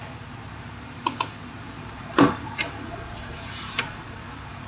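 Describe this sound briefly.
Scattered clicks from a computer mouse and keyboard, coming singly and in small pairs and clusters.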